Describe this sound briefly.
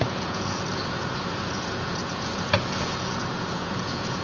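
Steady background hiss of room tone.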